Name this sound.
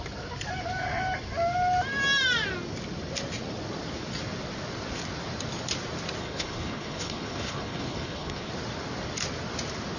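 rooster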